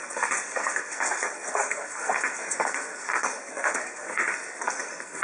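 Footsteps on a hard tile floor: sharp clicks or taps about twice a second, some of them coming in quick pairs.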